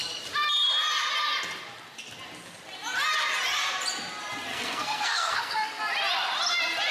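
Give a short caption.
Volleyball rally in an echoing gym: players' voices calling out and shouting, with sharp smacks of the ball being struck.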